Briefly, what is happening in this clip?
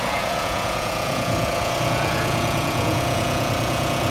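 A motor running steadily, giving a constant, even hum.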